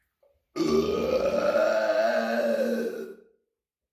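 A man's single long, loud burp, starting just under a second in and lasting close to three seconds at a steady low pitch before fading out.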